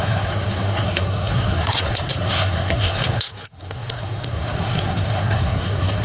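A few light metallic clicks and clinks of an Allen key and small tool against the micro lathe's spindle and pulley parts, about halfway through, over a steady low hum. The sound drops out briefly just after the clicks and then the hum returns.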